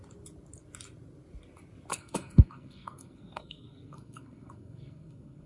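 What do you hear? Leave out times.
Small wet mouth clicks and sucking of a baby monkey drinking nut milk through a plastic straw from a glass, with scattered light clicks of the straws against the glass.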